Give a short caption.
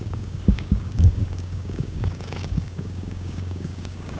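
Domestic cat purring steadily, a low continuous rumble close to the microphone, with scattered soft clicks and rustles of fur brushing against it.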